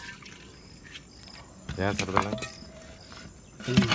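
Crickets chirping in short, regular calls, with a brief voice about two seconds in. Near the end there is a sharp knock and clatter as the clay sap-collecting pot is handled in the palm.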